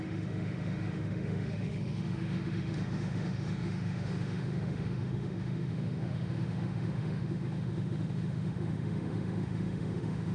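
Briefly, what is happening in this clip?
Beechcraft T-34 Mentor's piston engine and propeller running at a steady idle on the ground.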